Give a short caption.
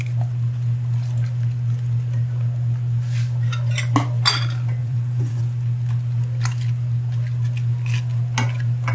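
A metal spoon clinking and scraping against a cooking pot a handful of times as cabbage leaves are pushed down into beef stew, over a steady low hum.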